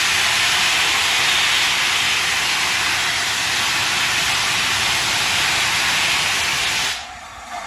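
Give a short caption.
LNER A4 steam locomotive 60007 Sir Nigel Gresley.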